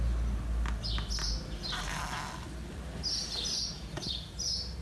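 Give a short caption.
Small birds chirping: many short, high chirps repeated throughout, over a low rumble.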